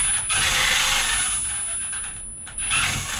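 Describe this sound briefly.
DC motors of a 3D-printed robot arm whirring in bursts as the arm follows a hand-turned potentiometer, with a whine that rises and falls in pitch as the motors speed up and slow down. The motors stop and start several times, and a thin, steady, very high-pitched tone runs through much of it.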